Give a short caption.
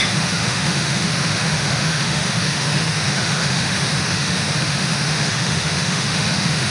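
Brooks Falls waterfall rushing steadily.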